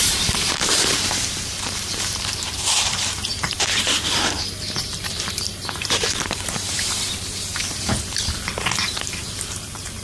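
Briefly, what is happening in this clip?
Siamese cat feeding: faint, irregular small clicks and crunches.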